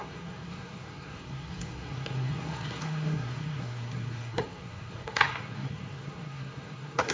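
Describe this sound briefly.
Handling noises of a small plastic power adapter and its cable on a wooden desk: scattered clicks and knocks.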